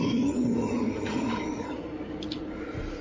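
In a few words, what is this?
throat clearing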